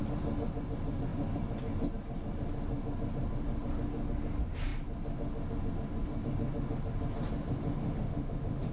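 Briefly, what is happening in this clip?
Steady rumble of an Intercity passenger train heard from inside a carriage as it runs along the track, with a steady hum and a few faint clicks.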